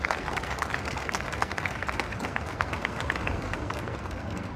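Crowd applauding with many hands clapping, thinning out and growing quieter toward the end.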